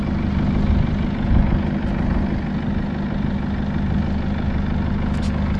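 Vehicle engine idling steadily.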